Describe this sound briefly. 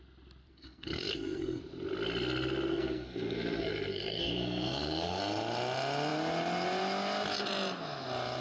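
Audi A3 1.4 TFSI turbocharged four-cylinder with a decat and downpipe, heard at its exhaust tips while revved repeatedly standing still: the engine note climbs and falls several times, settling to idle between blips.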